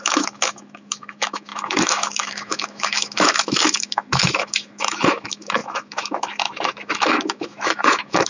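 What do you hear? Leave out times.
A sealed trading card box being unwrapped and opened by hand.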